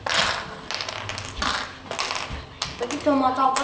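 Small plastic pieces clicking and clattering in a tray as children handle them, in short bursts; a boy starts talking near the end.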